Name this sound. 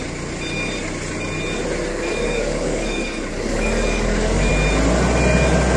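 forklift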